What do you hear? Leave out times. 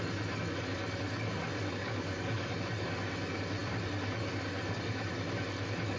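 Vintage propeller aircraft's piston engine running steadily at an even pitch, with a dense hiss over a low drone.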